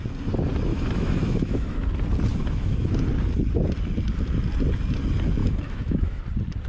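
Wind rushing over the microphone as a mountain bike rolls down a dirt trail, with tyre rumble and scattered rattles and knocks from the bike over rough ground. A quick cluster of clicks comes near the end.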